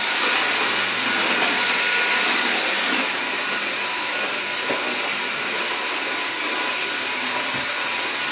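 A loud, steady rushing noise like a running motor, with faint steady whining tones above it.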